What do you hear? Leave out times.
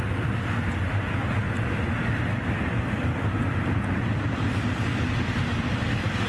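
Double-stack container cars of a long freight train rolling past close by, a steady, loud rumble of wheels on rail.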